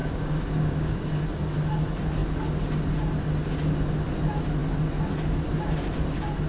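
Steady hum and running noise inside the driving cab of a Dutch SGM Sprinter electric multiple unit, holding level throughout with no change in pitch.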